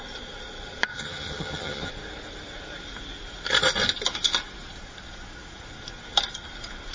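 Scattered sharp clicks and clinks over a steady background hum, with a denser run of clinking about three and a half seconds in.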